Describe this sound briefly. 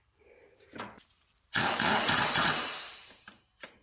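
Metal clinks and clatter of tools and parts as the crankshaft pulley and its bolt are fitted to a Renault 1.5 dCi engine.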